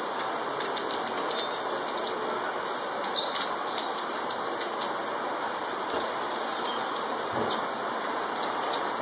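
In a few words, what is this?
birds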